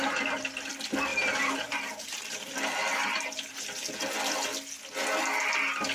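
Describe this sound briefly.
Water pouring from a spout into a steel bowl of okra pods and splashing as hands rub and rinse the pods.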